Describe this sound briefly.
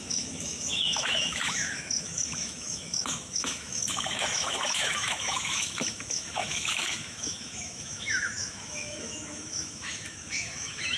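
Water splashing and sloshing as pieces of fish are washed by hand in a pond.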